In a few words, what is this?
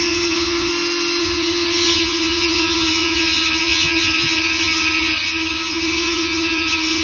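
rotary tool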